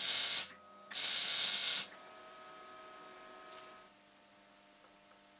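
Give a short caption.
Electric arc welding on steel plate.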